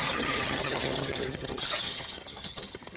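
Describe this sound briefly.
Fjord horse hauling a log on a skidding sled over snow: hoof steps, with harness and metal sled fittings clinking and knocking.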